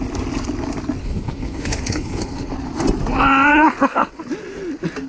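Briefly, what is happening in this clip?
Mountain bike riding fast over a dirt forest trail: a low rumble of tyres and wind on the microphone, with frequent rattling clicks and knocks from the bike over bumps.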